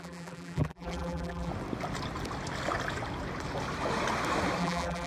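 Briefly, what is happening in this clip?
Water gurgling and trickling among rocks in a narrow rock crevice, as an even wash with small splashy ticks.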